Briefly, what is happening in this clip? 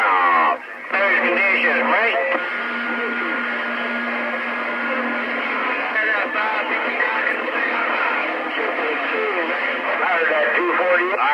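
Stryker CB radio's speaker receiving long-distance skip transmissions: voices come through garbled and narrow-sounding under interference.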